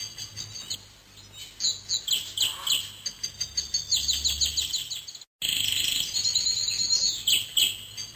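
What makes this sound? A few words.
birdsong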